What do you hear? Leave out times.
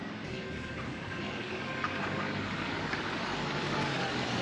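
1994 Honda Accord on new wheels and lowered suspension rolling slowly up to the camera, its engine and tyre noise growing steadily louder as it approaches.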